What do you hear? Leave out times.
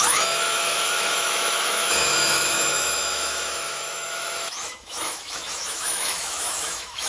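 Brushless electric motor of a 1/10-scale electric 4WD RC drift truck whining under hard throttle. It comes in many short rising bursts.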